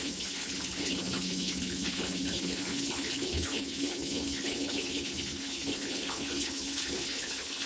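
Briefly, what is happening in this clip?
Kitchen tap running steadily into a stainless sink.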